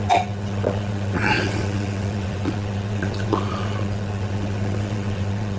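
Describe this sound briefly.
A man tasting a sip of beer makes quiet mouth and throat sounds over a steady low hum.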